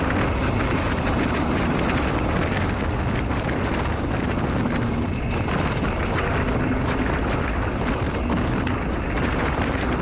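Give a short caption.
Side-by-side UTV driving fast on a dirt road: a steady, loud rumble of wind and road noise over the engine's hum, which wavers slightly in pitch as the speed changes.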